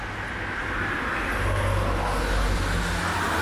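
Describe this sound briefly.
City street traffic.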